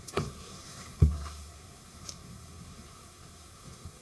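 Handling noise at a lectern microphone as sheets of paper are moved: a few light clicks and one dull thump a little over a second in, over a faint steady low hum.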